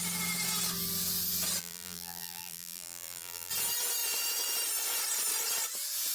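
Handheld angle grinder grinding the steel edge of a flattened lawnmower blade: a steady motor hum under the hiss of the disc on the metal. The low hum stops suddenly about three and a half seconds in.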